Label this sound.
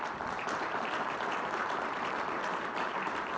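audience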